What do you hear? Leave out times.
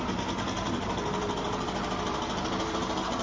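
Heavy diesel dump truck engines running as a loaded truck pulls past and drives off.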